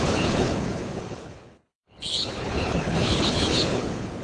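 Surf washing, with small birds chirping over it. It fades out to a moment of silence a little under two seconds in, then comes back.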